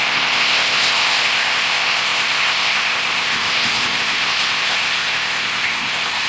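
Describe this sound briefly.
HO scale model trains rolling on the layout's track.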